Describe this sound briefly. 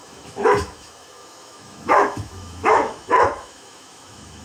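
A Xoloitzcuintli (Mexican hairless dog) barking at a hair dryer.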